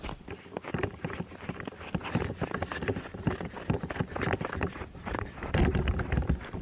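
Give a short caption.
Footsteps crunching through snow, with close rustling and knocks from handling a camera.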